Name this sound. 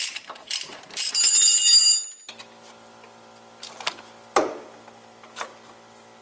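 ratchet wrench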